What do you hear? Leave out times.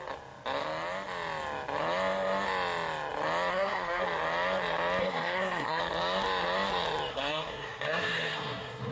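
Racing engine running at high revs.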